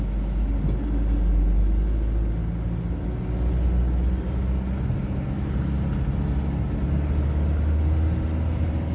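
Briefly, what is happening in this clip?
Truck engine heard from inside the cab as the truck is driven. The engine note rises and falls in pitch several times.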